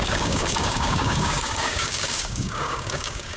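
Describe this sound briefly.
Mountain bike rolling over a rough trail: tyres rumbling and the bike rattling over bumps, with wind on the microphone.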